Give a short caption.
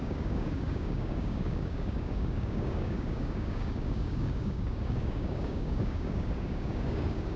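Wind buffeting the microphone over the steady wash of open-sea waves, with a faint steady hum underneath.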